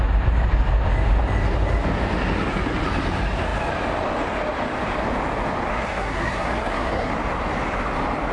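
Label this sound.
freight train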